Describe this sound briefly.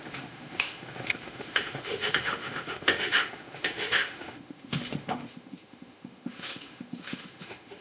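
Kitchen clatter of utensils and dishes.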